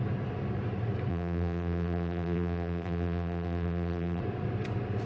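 Steady hum of a kitchen fan oven running, with a few faint ticks about halfway through and near the end.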